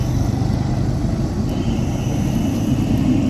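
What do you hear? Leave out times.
Low rumble of an Airbus A330-243's Rolls-Royce Trent 700 jet engines at takeoff power, heard from far off and fading as the airliner climbs away.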